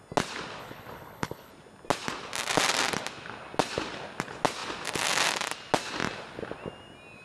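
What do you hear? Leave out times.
Aerial firework shells bursting overhead one after another, each sharp bang trailing off in a rolling echo.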